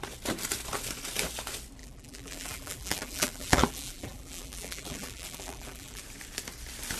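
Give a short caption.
Cellophane shrink-wrap crinkling and tearing as sealed trading-card boxes are unwrapped and handled.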